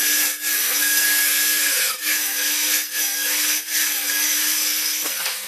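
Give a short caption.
Table saw ripping pine boards into strips: a steady motor whine whose pitch dips and wavers as the blade takes each cut.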